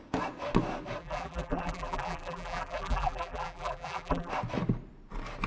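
Wood being worked by hand with a saw and chisel: dense scraping strokes with irregular sharp knocks, easing briefly near the end.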